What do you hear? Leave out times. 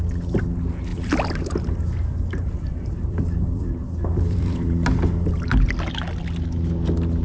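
Kayak's battery-powered electric motor humming steadily.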